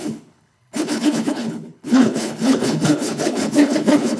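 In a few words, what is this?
hand saw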